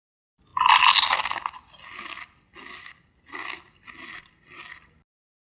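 A bite into a slice of pizza: one loud crunch of the crust about a second in, then five softer chewing crunches at a steady pace.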